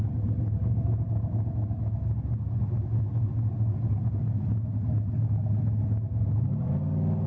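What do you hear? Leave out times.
Rock-bouncer buggy's engine running hard and revving as it climbs a steep rocky hill.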